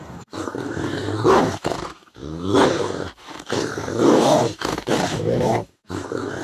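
An animal's low, rough calls, about five drawn out for roughly a second each with short breaks between, starting about half a second in.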